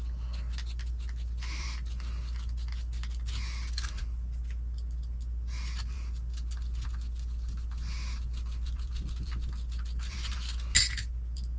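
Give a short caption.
Hex driver turning small screws into the plastic parts of a 1/10 RC truck kit: irregular faint scratching, rubbing and small clicks of tool and parts.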